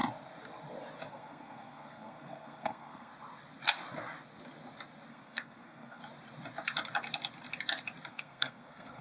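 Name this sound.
mouse click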